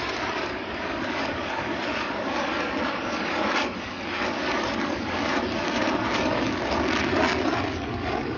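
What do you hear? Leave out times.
Airplane flying past overhead.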